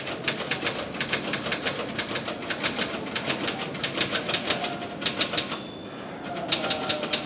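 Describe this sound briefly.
Fast typing on a keyboard: keystrokes click in quick, dense runs, broken by a few short pauses.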